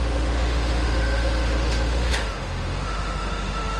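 Chevrolet Corvette C4's V8 engine running on a freshly replaced fuel pump and fuel filter, held at raised revs and then dropping back to a lower, steady idle about two and a half seconds in. A short sharp click comes just before the revs drop.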